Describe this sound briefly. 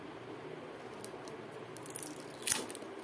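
Cardboard phone box and its paper inserts being handled and unpacked: scattered taps, clicks and rustles.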